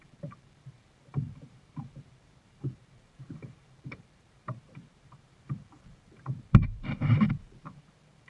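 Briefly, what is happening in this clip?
Kayak being paddled.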